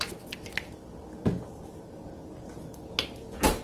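A few sharp clicks and light taps as a plastic squeeze bottle of yellow mustard and spice-jar caps are handled on a kitchen counter, with the loudest snap near the end.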